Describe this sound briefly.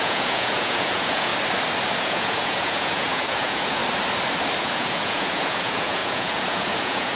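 A river running over rocks.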